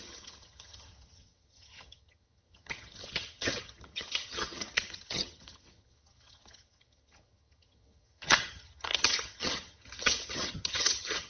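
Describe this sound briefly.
Glossy slime mixed with small beads kneaded, squeezed and stretched by hand: irregular sticky crackling and popping, broken by a few short pauses.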